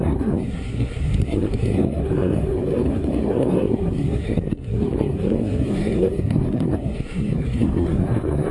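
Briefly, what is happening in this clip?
Wind buffeting the microphone of a skier's camera during a fast downhill run in a snowstorm: a loud, unsteady, deep rumble with a few brief lulls.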